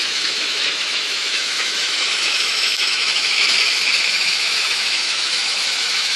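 Battery-powered Thomas & Friends Trackmaster toy trains running on plastic track: a steady hiss-like whir of their small motors and wheels.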